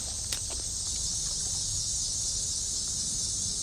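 Steady, high-pitched chorus of insects, with a single faint click about half a second in.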